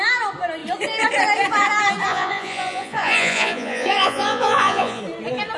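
Only speech: several people talking over one another in Spanish, a room full of overlapping chatter.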